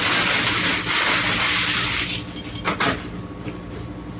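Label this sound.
paper wrapper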